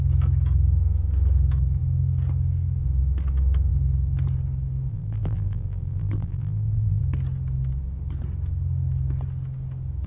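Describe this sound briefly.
Low, steady rumbling drone of a horror film score.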